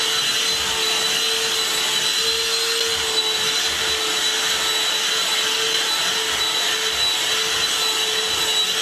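Black & Decker lithium-ion cordless handheld vacuum running on a rug, a steady motor whine over the rush of air.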